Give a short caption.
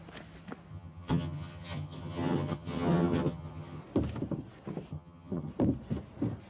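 Go-kart seat being pushed and wedged into the cut-out opening of a blue plastic 55-gallon drum: a series of knocks and scrapes as it rubs and bumps against the plastic.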